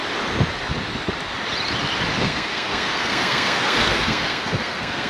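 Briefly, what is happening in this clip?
Ocean surf washing onto a beach.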